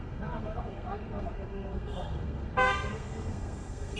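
A car horn gives one short, loud toot about three-quarters of the way through, over people talking in a crowd and a steady low rumble of street traffic.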